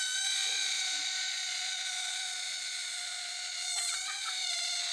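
Air squealing out through the stretched, pinched neck of an inflated rubber balloon: one long high-pitched whine that slowly sinks in pitch, with a brief wobble about four seconds in.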